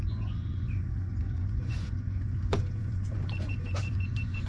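Boat motor running with a steady low hum, a few scattered clicks, and a quick run of about eight short high beeps about three and a half seconds in.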